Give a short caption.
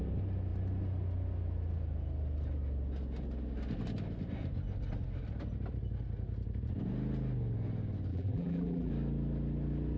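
Polaris RZR XP 4 Turbo S side-by-side's turbocharged twin-cylinder engine running under load on a dirt trail, its pitch rising and falling with the throttle.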